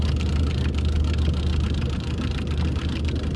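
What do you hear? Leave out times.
A skiff's outboard motor running with a steady low hum, under a haze of wind and water noise.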